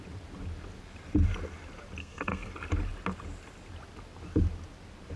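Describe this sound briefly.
Water slapping against a Hobie Outback kayak's hull on choppy water, with irregular low thumps and a scattering of sharp knocks.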